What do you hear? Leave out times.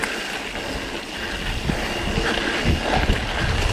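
A mountain bike being ridden along a forest trail: wind on the microphone and tyre noise.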